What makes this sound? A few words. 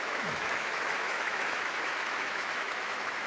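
audience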